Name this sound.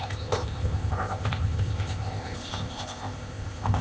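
monitor lizard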